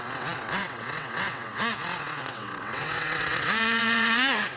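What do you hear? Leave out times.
Nitro glow engine of an OFNA Ultra LX Comp 1/8-scale RC buggy being driven and revved up and down over and over, its pitch rising and falling with each burst of throttle.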